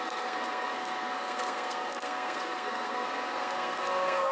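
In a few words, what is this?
vehicle engine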